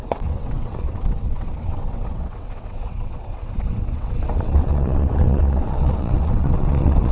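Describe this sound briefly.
Wind buffeting the GoPro of a Canyon Nerve mountain bike riding down a rough trail, with scattered clicks and rattles from the bike over the ground.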